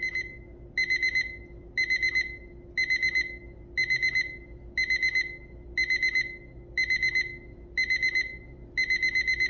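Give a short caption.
Sharp SPC844A quartz analog alarm clock's alarm beeping.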